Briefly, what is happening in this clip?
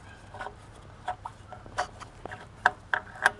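Metal spanner clinking and clicking against the exhaust oxygen sensor as it is worked loose.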